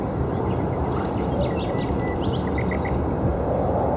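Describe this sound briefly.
Dusk countryside ambience.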